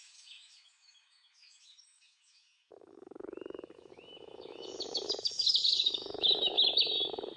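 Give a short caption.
A chorus of frogs croaking in rapid pulses.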